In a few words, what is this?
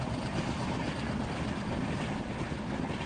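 diesel train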